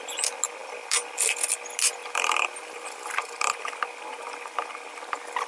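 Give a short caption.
Hands mixing flour and egg yolks into pasta dough in a mixing bowl: scattered taps, clicks and scrapes of fingers and the bowl rim, over a faint steady hum.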